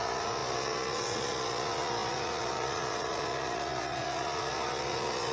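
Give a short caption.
Steady motor drone with a continuous air hiss from a spray-painting setup: a SprayIT R500 LVLP gravity-feed spray gun running off a small 21-gallon air compressor.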